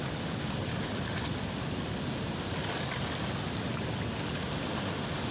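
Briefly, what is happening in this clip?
Water pouring through the open gates of a concrete dam spillway and rushing down the rocky river channel, a steady loud rush.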